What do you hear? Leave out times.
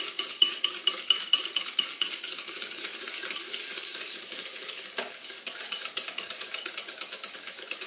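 Wire whisk beating a thick yogurt-and-mayonnaise sauce in a metal bowl.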